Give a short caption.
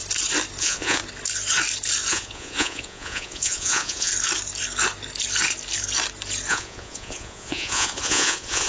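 Freezer frost crunching in a dense, uneven run of crisp crackles.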